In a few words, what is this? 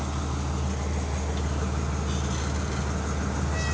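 diesel locomotive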